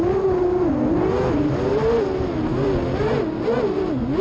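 FPV racing quadcopter's Hobbywing X-Rotor brushless motors and propellers whining, heard through the onboard camera. The pitch swings quickly up and down with the pilot's throttle changes.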